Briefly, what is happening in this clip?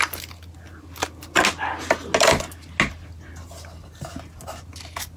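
Card stock and paper crafting tools being handled on a craft mat: rustling and sliding paper with a scatter of sharp clicks and taps.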